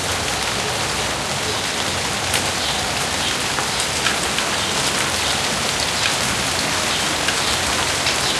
After a strong thunderstorm, I took this light rain in the garden. You can hear very quietly a siren in the background and a train horn
light, field-recording, ambience, birds, ambient, wind, rain, ambiance, garden, nature